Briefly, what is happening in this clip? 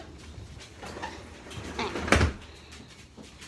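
A house door being opened and pulled shut.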